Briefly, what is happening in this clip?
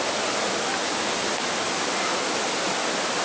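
Waterfall on a mountain stream, water cascading over boulders in a steady, unbroken rush.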